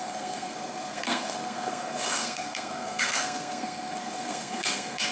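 Thin metal tool scraping and clicking against the plastic seam of a TV remote's case as it is pried open: a few sharp clicks and short scrapes, over a faint steady hum.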